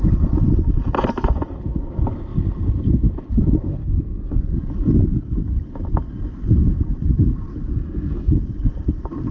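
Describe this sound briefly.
Wind buffeting the microphone: a loud, uneven low rumble with gusty swells.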